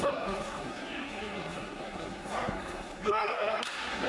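Two loud shouted calls echoing in a large sports hall, one just after the start and one about three seconds in, over the murmur of a crowd, with a single sharp knock near the end.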